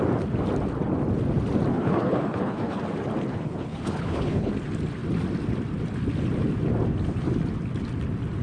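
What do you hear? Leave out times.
Wind buffeting the microphone in gusts over choppy river water lapping, with a low rumble underneath.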